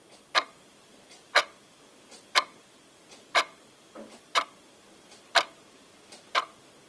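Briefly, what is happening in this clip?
Quartz twin-bell alarm clock ticking.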